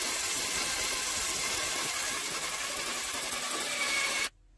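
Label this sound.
wood lathe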